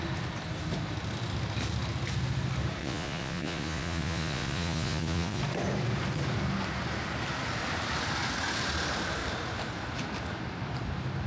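Street traffic noise on a wet road: a steady low engine hum, with a hiss that swells and fades about eight and a half seconds in. A handful of sharp taps fall a little over half a second apart in the middle.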